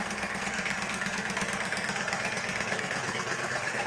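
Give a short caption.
2005 Honda VTX 1300S V-twin with aftermarket Cobra pipes and intake, starting up and settling into a steady idle.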